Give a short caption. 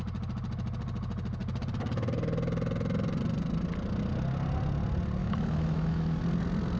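2018 Yamaha Grizzly 700 ATV's single-cylinder four-stroke engine idling.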